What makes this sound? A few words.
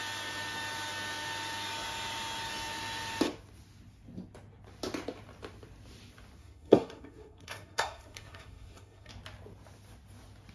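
hair dryer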